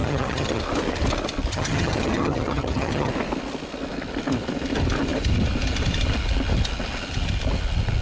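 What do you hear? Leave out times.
Mountain bike rattling over a rough, rocky trail: tyres on stones and the chain and frame clattering.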